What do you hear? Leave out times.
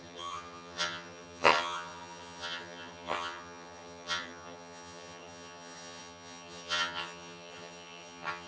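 Scattered metal clinks and knocks as threaded brass pipe spacers are handled and set on the cast-iron engine block.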